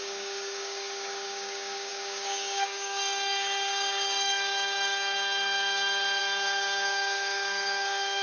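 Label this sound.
router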